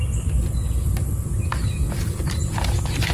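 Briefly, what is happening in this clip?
Dry corn husks and kindling rustling and crinkling as they are stuffed by hand into the firebox of a homemade propane-bottle wood stove.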